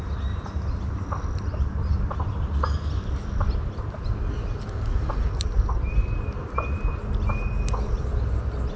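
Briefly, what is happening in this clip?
Outdoor pond-side ambience: birds give short high calls.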